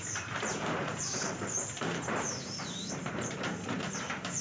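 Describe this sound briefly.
Small birds chirping repeatedly in quick, high, mostly falling notes, with a few sharp knocks.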